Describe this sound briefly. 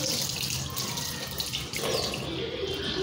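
Water running from a tap into a washbasin and splashing over hands being washed.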